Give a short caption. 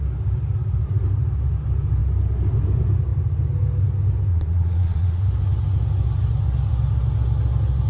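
Steady, loud low rumble of a 47 m Heesen motor yacht's engines running as she manoeuvres stern-first into her berth.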